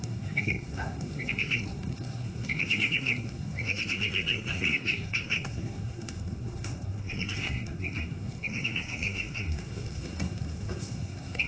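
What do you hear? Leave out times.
White ducklings peeping in quick runs of short, buzzy calls, on and off throughout, while they peck at a piece of watermelon held out by hand. A few sharp clicks sound among the calls.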